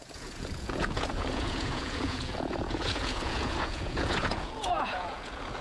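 Wind rushing over a helmet camera's microphone as a Giant mountain bike rolls down a dirt and gravel trail, with tyre noise and the bike rattling over bumps. The sound gets louder about half a second in.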